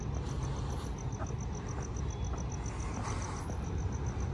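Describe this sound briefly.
A cricket chirping in a fast, even pulse, over a low background rumble.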